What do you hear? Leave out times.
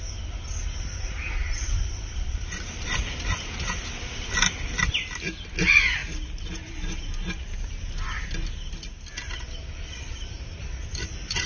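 Bhola fish being scaled against a boti's curved iron blade: scattered short scraping clicks and taps over a steady low rumble.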